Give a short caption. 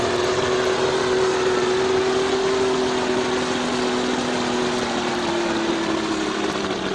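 Modified pulling tractor's engine running hard as it drags a weight-transfer sled, its pitch sinking as the sled's load builds and the engine bogs down.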